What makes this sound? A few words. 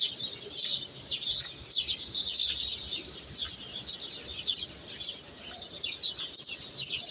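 birds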